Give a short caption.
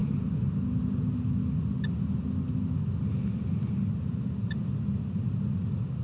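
Steady low rumble.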